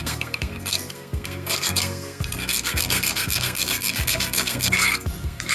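Hand file rasping in repeated back-and-forth strokes across the head of a small slotted steel screw held against a vise. The strokes get longer and louder near the end.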